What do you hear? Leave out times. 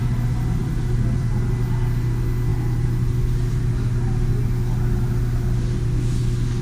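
A steady low machinery hum, with a few faint scattered clicks and knocks.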